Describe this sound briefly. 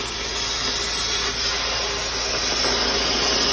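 Hypertherm plasma cutter's torch cutting sheet steel on a CNC table, the arc and air stream giving a steady loud hiss.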